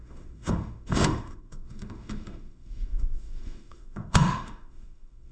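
Metal bracket of a dual monitor wall mount knocking and scraping against the mount's arm as it is fitted by hand: a few separate clunks and rubs, the sharpest about four seconds in.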